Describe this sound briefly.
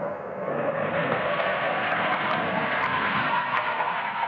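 Saab JAS 39 Gripen fighter jet's engine noise, loud and continuous, as the jet flies a tight banked turn.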